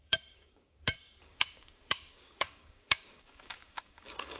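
Hammer driving a metal anchor stake for a dog-proof raccoon trap into the ground: about eight sharp, ringing metal strikes, roughly two a second, followed near the end by a short scuffling of hands and trap in the weeds.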